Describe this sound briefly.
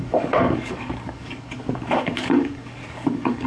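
Handling noise of a ribbon-tied wallet box being picked up and handled: light rustles and small ticks, with a few sharp knocks.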